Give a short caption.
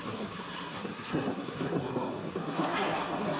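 Gusty wind buffeting the camera microphone.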